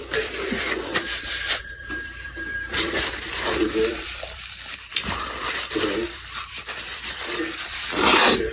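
Paper napkin rustling and crinkling as hands are wiped, with two louder sounds near the end, the second falling in pitch.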